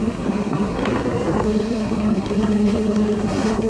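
A low steady hum with a few faint clicks scattered through it.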